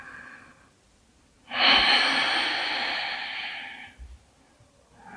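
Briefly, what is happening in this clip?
A woman's slow, deliberate breaths during yoga, one in or out with each lift and lowering of the hips in bridge pose.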